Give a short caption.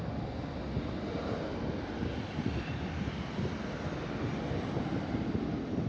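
Jet airliner's engines running as the plane passes along the runway, a steady noise that slowly grows fainter.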